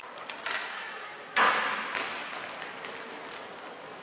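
Referee's whistle, one short sharp blast, stopping play in an inline hockey game. About a second and a half later comes a sudden burst of rink noise that fades away.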